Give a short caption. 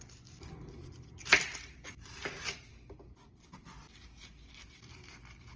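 Chef's knife chopping vegetables on a plastic cutting board: irregular sharp chops.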